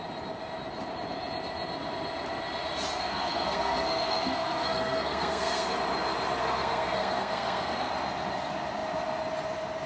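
EWS Class 66 diesel-electric locomotive, with its two-stroke V12 engine, passing close by at the head of a train of MGR coal hopper wagons, then the hoppers rolling past. The rumble swells to its loudest about three and a half to seven and a half seconds in as the locomotive crosses, over a steady whine held throughout.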